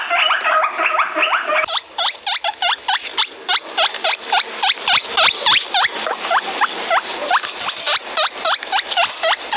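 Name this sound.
guinea pig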